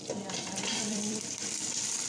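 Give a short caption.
Meat frying in sautéed onions in a stainless steel pot, stirred with a spatula.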